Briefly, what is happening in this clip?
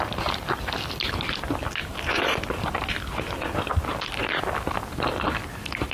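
Close-miked eating: irregular crunching bites and chewing of a hand-eaten Bengali rice-and-curry meal.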